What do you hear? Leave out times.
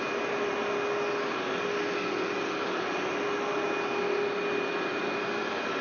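Workhorse commercial upright vacuum running steadily as it is pushed over low-pile loop carpet. Its motor gives a constant whine.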